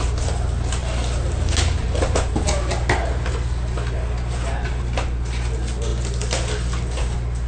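Trading-card boxes and packs being opened and handled: rustling wrappers and cardboard with scattered small clicks, and a sharper snap about one and a half seconds in and another about two and a half seconds in.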